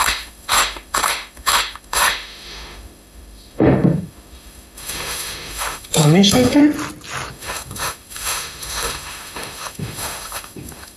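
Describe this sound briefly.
A metal spoon stirring wet grated zucchini in a glass bowl.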